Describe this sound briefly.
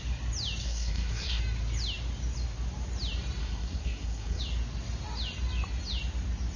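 Outdoor ambience.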